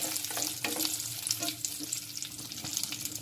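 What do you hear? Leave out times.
Cashews and raisins frying in ghee in a nonstick pan with a steady sizzle, stirred with a wooden spatula that scrapes the pan in quick repeated strokes.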